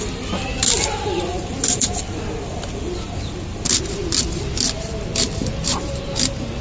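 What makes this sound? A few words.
knife cutting onion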